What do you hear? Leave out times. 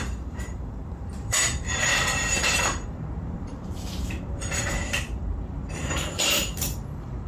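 Geode and rock fragments being handled against hard tools and surfaces: stony clinking, rattling and scraping.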